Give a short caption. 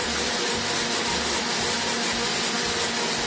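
KitchenAid K400 blender's 1200-watt motor running at high speed on the smoothie program, blending frozen mango and orange into a thick smoothie.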